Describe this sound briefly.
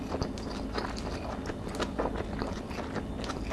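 Close-miked eating of a lettuce wrap of marinated bulgogi beef and rice: irregular crunches of the fresh lettuce and wet chewing clicks, thickest about a quarter to half way through.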